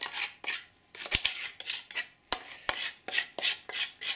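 A spatula scraping wet plaster out of a flexible plaster-mixing bowl as the plaster is poured into the mould, in a quick run of short scrapes, about three a second.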